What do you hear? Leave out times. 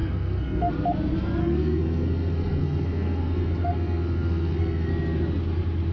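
Fendt 1167 Vario MT track tractor's diesel engine heard from inside the cab, running steadily under load while pulling a nine-shank V-ripper.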